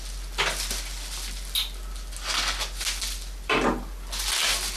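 Paper wrapping rustling and crinkling in a string of short rustles as a small wrapped parcel is handled, the loudest about four and a half seconds in.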